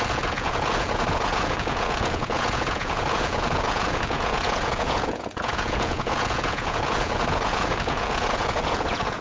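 Sustained automatic machine-gun fire from an M134D Gatling minigun and an M240 machine gun firing together, merging into one dense continuous stream of shots. There is a brief dip a little past halfway, and the fire cuts off suddenly near the end.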